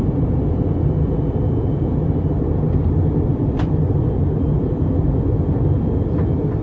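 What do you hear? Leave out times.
Steady low roar inside the cabin of an Airbus A321-231 in descent: rushing air and its IAE V2500 engines, with a few faint clicks.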